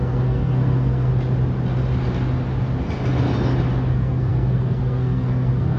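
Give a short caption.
Heavy demolition machinery's diesel engine running steadily.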